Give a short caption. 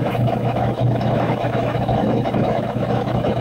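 Brastemp front-loading washing machine tumbling a wash load of bedding: a steady hum from the drum motor with wet fabric and water churning as the drum turns, and occasional short sharp clicks.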